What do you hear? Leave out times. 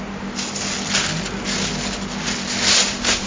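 Utensils scraping and clicking against a flat round jianbing griddle while a crepe is sauced, folded and rolled. There are several sharp knocks and stretches of rubbing and rustling.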